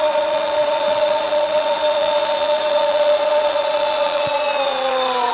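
A Spanish-language football commentator's drawn-out goal call: one loud held shouted note lasting about six seconds, sagging in pitch at the very end just before it cuts off.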